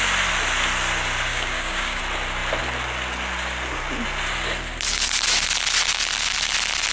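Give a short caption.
Consumer firework burning with a steady hiss.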